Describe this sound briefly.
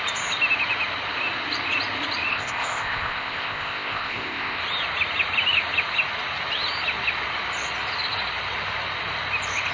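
Small birds chirping in scattered clusters of short, high chirps over a steady outdoor hiss.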